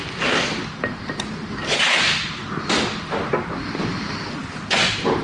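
Hand work on metal parts while a dog point set screw is fitted into the underside of a lathe tailstock base: a string of short clicks, taps and scrapes, with one louder swish about two seconds in and another sharp knock near the end.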